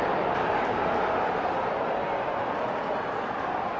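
Football stadium crowd, a steady murmur of many voices.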